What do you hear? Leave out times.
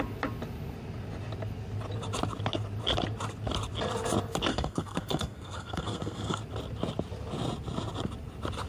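Grinding wheel humming low while a twist drill bit is touched to it again and again by hand to sharpen the cutting tip, giving short, irregular gritty scrapes and clicks.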